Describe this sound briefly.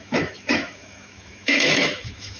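Slotted metal spoon clinking and scraping against a steel frying pan of gulab jamun balls deep-frying in oil: a few short knocks.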